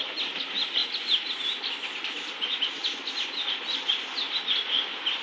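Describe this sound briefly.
Gas backpack leaf blower running with a steady hum.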